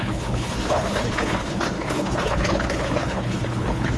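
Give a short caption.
Supermarket aisle ambience: a steady low hum with scattered light clicks and rustles.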